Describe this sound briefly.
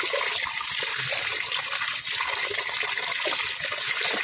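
Water gushing steadily through a narrow cut in a mud dam and pouring into a woven bamboo basket packed with small fish.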